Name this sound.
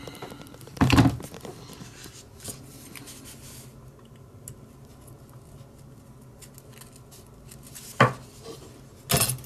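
metal tool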